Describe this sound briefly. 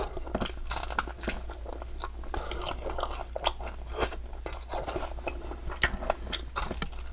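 Close-miked chewing and biting of crispy-skinned chicken drumsticks coated in butter chicken sauce: irregular crunches and mouth clicks without pause.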